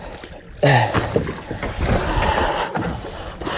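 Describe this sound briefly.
Water splashing and handling noise as a fish is hauled by hand from the sea into a small boat.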